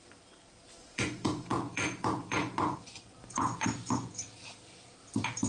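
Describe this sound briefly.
Heavy stone pestle pounding dry ginger, roasted coriander seeds and black pepper in a stone mortar, crushing them for spice powder.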